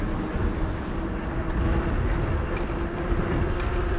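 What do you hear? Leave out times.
Riding an e-bike through city street traffic.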